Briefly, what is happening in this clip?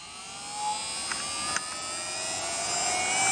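Cordless handheld mini vacuum cleaner running.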